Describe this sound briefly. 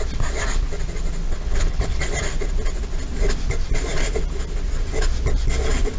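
Fountain pen's extra-fine steel nib writing fast looping cursive on lined notebook paper: a quick, uneven run of light scratchy pen strokes, the nib keeping up with the speed.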